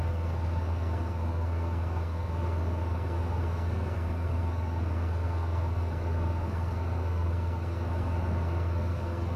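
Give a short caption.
Steady drone of a Cessna 172N's four-cylinder Lycoming engine and propeller in flight, heard inside the cockpit, with a faint steady high tone above the low hum.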